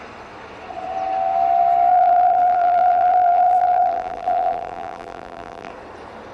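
Whistle of the steam locomotive Tornado, an LNER Peppercorn A1 Pacific: one long steady blast of about three seconds, then a short toot, over a steady background hiss.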